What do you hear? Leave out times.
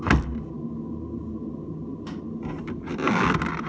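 Scraping, rubbing and sharp clicks of something being moved against the plastic housing of a centrifugal exhaust fan, over a steady low hum.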